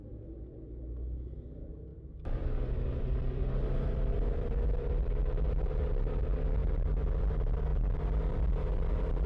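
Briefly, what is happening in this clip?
Low engine rumble from idling cars.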